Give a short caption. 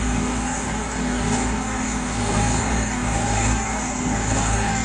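Cat 416E backhoe loader's diesel engine running steadily while the backhoe arm digs, with a few sharp knocks now and then.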